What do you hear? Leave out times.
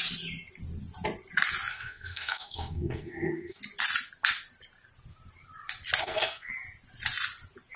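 Steel spoon stirring cooked rice and tempering in a steel plate: irregular scrapes and clinks of spoon on metal.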